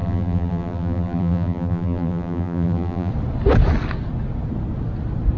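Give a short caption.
An eight iron striking an RZN HS Tour golf ball off the fairway.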